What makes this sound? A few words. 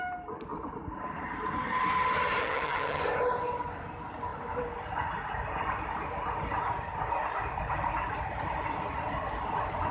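train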